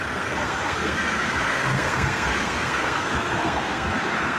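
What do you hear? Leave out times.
Steady roar of road traffic from a busy highway below, with wind buffeting the microphone in uneven low rumbles.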